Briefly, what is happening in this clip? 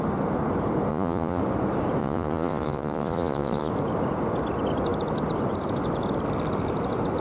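Two common kingfishers calling.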